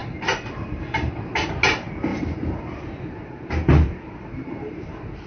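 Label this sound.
knocks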